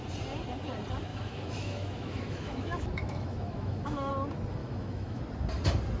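Busy hawker-stall kitchen ambience: indistinct background voices over a steady low rumble, with a short pitched call about three and a half seconds in and a sharp knock near the end.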